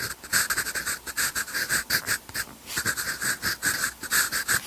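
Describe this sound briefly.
Soft 8B graphite pencil (Staedtler Mars Lumograph Jumbo) scratching across lined paper in quick short strokes as it writes Korean letters, with brief pauses between syllables.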